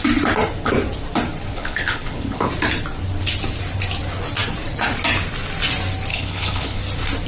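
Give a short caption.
Eating sounds: metal spoons tapping and scraping against small ceramic bowls and plates, with wet mouth sounds of eating egg curry, in irregular clicks and short scrapes.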